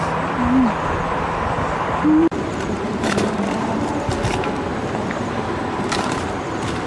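A low, steady hooting tone with two short rising hoots, over an even background hiss; from about two and a half seconds in, rustling and crackling as a spit-roasted whole pig is lowered into a wicker basket.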